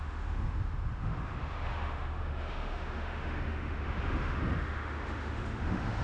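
Road traffic noise from cars driving along the road close by: a steady rumble of engines and tyres that swells a little near the middle as a vehicle passes.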